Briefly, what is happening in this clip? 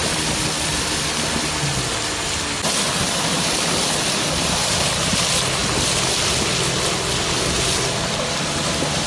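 Outboard motors of wooden river longboats running steadily under way, with water rushing and splashing along the hulls and wind on the microphone.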